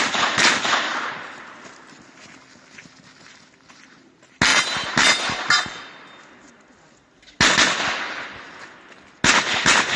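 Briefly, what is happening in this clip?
Rapid strings of gunshots from competition shooting, each shot with a long echo off the range: six strings of several quick shots separated by pauses.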